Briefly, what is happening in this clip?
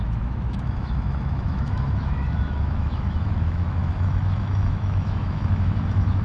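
Road traffic from a busy multi-lane road.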